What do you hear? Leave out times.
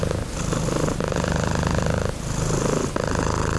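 Domestic cat purring.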